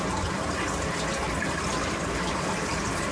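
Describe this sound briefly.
Aquarium water trickling and bubbling steadily.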